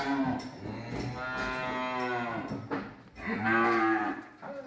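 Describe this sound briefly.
Cattle mooing again and again, several long bawls one after another with short pauses between, about nine in all.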